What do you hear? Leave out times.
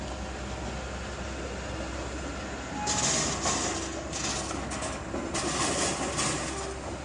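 Posch K-650 Vario firewood processor running with a steady low hum, while freshly split logs clatter down a metal chute and drop into a steel-mesh crate at irregular intervals.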